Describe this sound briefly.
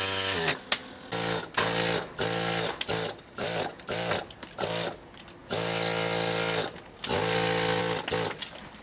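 Pneumatic carving hammer driving a chisel into stone in stop-start bursts, each a steady rapid buzz.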